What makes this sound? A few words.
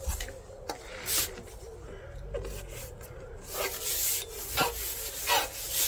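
fishing pole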